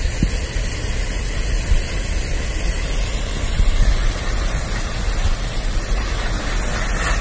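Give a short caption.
Steady hiss of a low-pressure softwash spray stream, with low wind rumble on the microphone.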